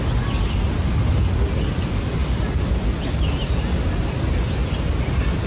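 Steady outdoor ambient noise with a low rumble, and a few faint, brief bird chirps.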